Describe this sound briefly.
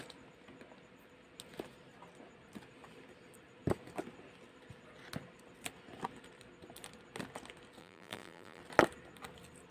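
Plastic wrapping crinkling and being cut with scissors around a cardboard shipping box, with scattered sharp clicks and taps as the box and packing tape are handled.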